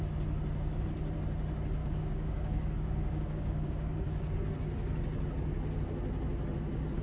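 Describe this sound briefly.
Ford 370 big-block V8 in a 1980 Ford LN700 truck running on its own, just cold-started on the manual choke after sitting for years.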